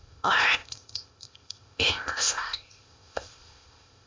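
A woman's voice close to the microphone in two short breathy whispers, about half a second in and again about two seconds in, with a few small mouth clicks between them.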